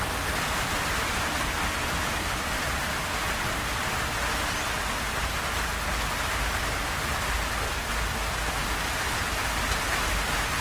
Medium heavy rain
ambiance, ambience, ambient, atmo, atmos, atmosphere, background, background-sound, field-recording, rain, soundscape, weather